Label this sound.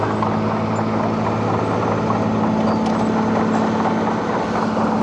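milling machine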